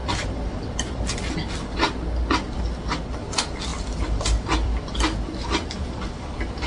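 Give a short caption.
A person chewing food close to the microphone: irregular crisp crunches and wet clicks of the mouth.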